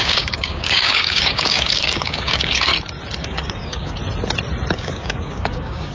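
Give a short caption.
A macaque biting and chewing raw carrot close to the microphone.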